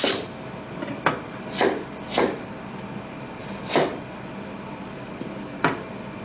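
Kitchen knife slicing a peeled onion on a plastic cutting board: about six separate cuts, each a short crisp stroke, at uneven intervals.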